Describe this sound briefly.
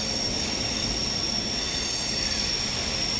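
Steel train wheels squealing on the rails as a train approaches.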